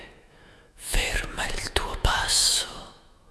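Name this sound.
whispering voice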